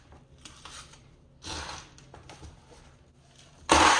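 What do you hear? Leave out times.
Small clicks and scrapes.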